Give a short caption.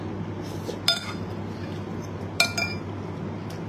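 Metal spoon and fork clinking against a ceramic bowl while scooping rice.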